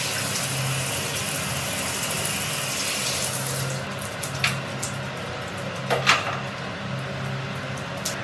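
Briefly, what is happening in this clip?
Handheld shower head spraying water onto a leg and into a bathtub.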